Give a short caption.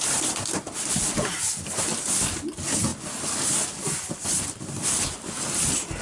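Long cardboard box scraping, rustling and knocking as a rolled, plastic-wrapped mattress is slid and tipped out of it.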